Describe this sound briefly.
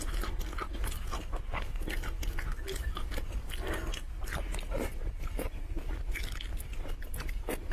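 Close-miked chewing and wet mouth sounds of eating peanut sauce: a steady run of quick, irregular clicks and smacks.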